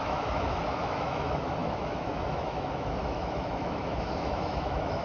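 Kawasaki & CRRC Sifang CT251 metro train running steadily, heard from inside the passenger car: an even, unbroken noise of wheels on rail and the train in motion.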